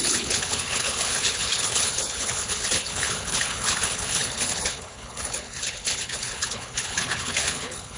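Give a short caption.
Wire shopping cart rolling across a hard concrete store floor, its wheels and metal basket rattling continuously.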